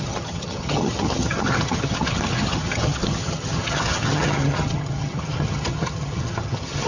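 Potting soil sliding and spilling out of a tipped plastic bucket into a plastic storage tote, with soft irregular pattering and small knocks of soil and plastic.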